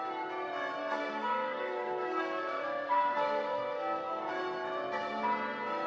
Soundscapes > Urban
A morning recording of the bells being rung at Lichfield Cathedral.
bells, cathedral, church, church-bells, outdoors, ringing